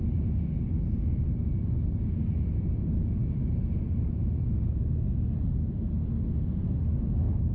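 Steady low rumble of a Shinkansen bullet train's passenger cabin while the train runs, with a faint high whine that fades away about halfway through.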